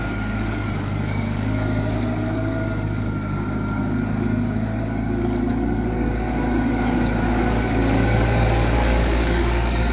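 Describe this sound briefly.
Diesel engine of a Terex TL100 compact wheel loader running as the machine drives and manoeuvres.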